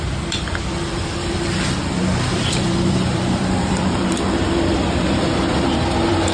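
A steady low mechanical hum, like an engine running, grows slightly louder, with a few light clicks as the plastic connector and valve body are handled.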